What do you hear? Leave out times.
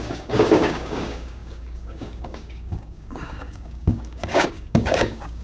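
Sealed cardboard boxes of trading-card packs being opened and the packs taken out by hand: cardboard and plastic wrap scraping, crinkling and tearing, with knocks as boxes are handled, in irregular bursts.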